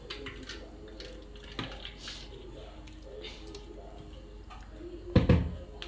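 Hands squeezing wet grated coconut to press out the thick first coconut milk: soft squishing and dripping with small clicks of the bowl. A single loud thump comes about five seconds in.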